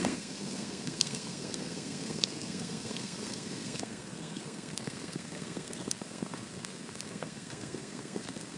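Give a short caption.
Wood campfire crackling.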